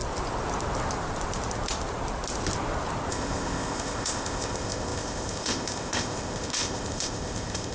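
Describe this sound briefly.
Wood fire crackling in a fireplace.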